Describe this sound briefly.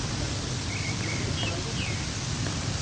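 Steady low outdoor rumble.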